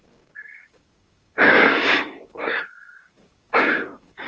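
A man breathing hard from exercise, four short audible breaths in quick succession.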